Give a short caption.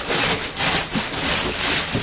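Plastic mailer bag of thin low-density polyethylene crinkling and rustling in irregular bursts as it is cut open with a kitchen knife and pulled apart, with sharper crackles now and then.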